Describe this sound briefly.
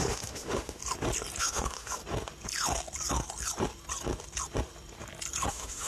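Frozen matcha ice cubes being bitten and chewed: runs of sharp, crackling crunches as the hard ice breaks between the teeth, with a few short lulls between mouthfuls.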